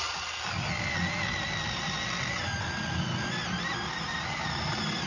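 ZEEKSAW 8-inch battery-powered mini chainsaw starting up abruptly and cutting through an oak log. Its electric motor runs with a steady whine that wavers slightly in pitch under load, without bogging down.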